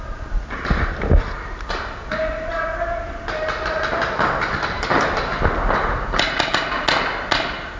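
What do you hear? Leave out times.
Paintball markers firing quick strings of sharp pops, echoing in a large indoor hall.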